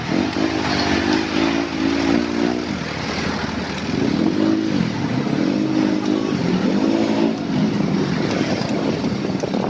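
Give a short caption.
City street traffic: a nearby motor vehicle engine revving up and down again and again over a steady rush of traffic and wind noise.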